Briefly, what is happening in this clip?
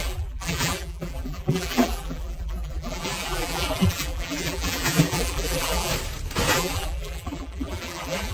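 A cardboard shoebox being handled.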